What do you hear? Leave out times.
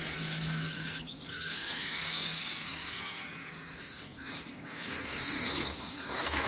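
Small electric motor and gear drive of a 3D-printed 1/16-scale RC tractor running as it drives, its sound rising and falling as it moves and pushes into long grass.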